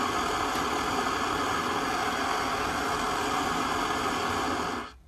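Russian Primus PT-2 petrol stove burner running with a steady hiss, quiet for a petrol burner, then turned off at its valve: the hiss cuts off suddenly about five seconds in.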